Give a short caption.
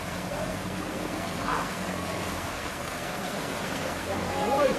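Steady rush of river water with a four-wheel-drive ute's engine running at a low, even hum as it wades through deep water.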